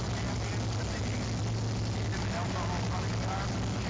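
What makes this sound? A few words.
race car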